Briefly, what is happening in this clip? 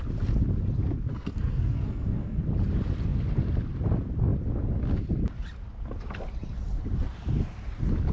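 Wind buffeting the microphone on open water, a heavy rumbling noise with irregular gusts, over choppy sea lapping around a drifting jet ski.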